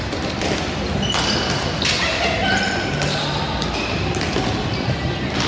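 Ball hockey game in play: sharp knocks of sticks and the plastic ball at irregular intervals, with players calling out.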